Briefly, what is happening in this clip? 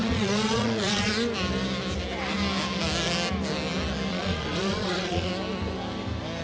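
Several 85 cc two-stroke motocross bikes racing, their engines revving up and falling back, more than one at a time.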